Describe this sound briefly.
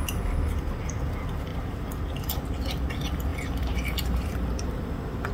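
A cat chewing and biting off blades of cat grass: faint, irregular crisp clicks and crunches over a low steady hum.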